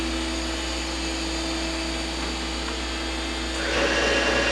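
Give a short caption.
Okuma MAB-80H five-axis horizontal machining center powered up.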